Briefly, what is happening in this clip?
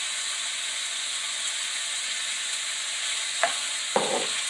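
Diced chicken and onion sizzling steadily in a frying pan.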